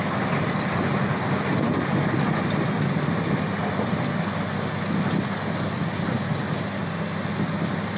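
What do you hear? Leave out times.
Extec C10 mobile jaw crusher running and crushing concrete rubble: a steady heavy machine drone with irregular clattering and knocking of rubble through the jaw and onto the conveyor. A wheel loader runs alongside.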